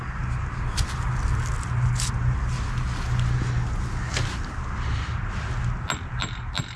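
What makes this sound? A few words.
hammer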